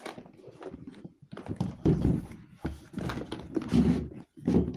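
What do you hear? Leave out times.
Zipper on a hard-shell gimbal carrying case being pulled open around the case in a series of scraping zips of uneven length.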